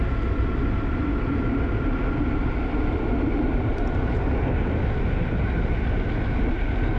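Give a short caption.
Electric hub motor of a Juiced HyperScrambler 2 e-bike whining as the bike picks up speed.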